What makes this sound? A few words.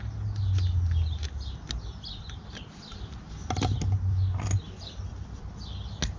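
can opener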